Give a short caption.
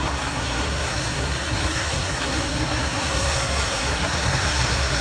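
Electric radio-control helicopter (Synergy E5 with an MD500 scale body) in flight. Its motor and rotor give a steady whine over a low, fluttering rotor thrum.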